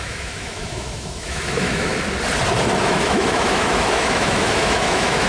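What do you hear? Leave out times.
Small sea waves breaking and washing up a beach.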